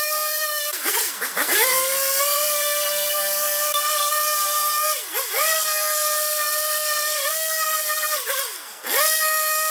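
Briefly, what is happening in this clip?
Husqvarna two-stroke chainsaw running at high revs while cutting into a log.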